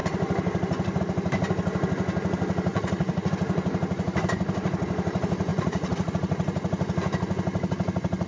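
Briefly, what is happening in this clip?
Fairmont M9 railroad motorcar's 8 hp Fairmont ROC two-stroke engine running steadily under way, a fast even putt-putt, with occasional sharp clicks.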